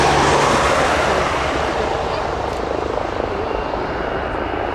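Boeing 737's turbofan jet engines running as the airliner taxis past, a steady rushing jet noise that is loudest at the start and eases off slightly, with a faint high whine in the second half.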